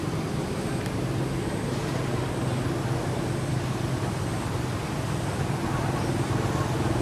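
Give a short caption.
Steady low rumble of motor traffic, with a continuous engine hum and a couple of faint clicks.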